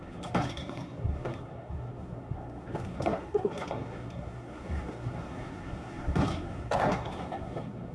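Plastic ride-on toy clattering and knocking on the floor as a toddler pushes and handles it: a handful of separate sharp knocks, the loudest two close together near the end.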